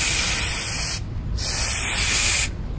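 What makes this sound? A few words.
spray can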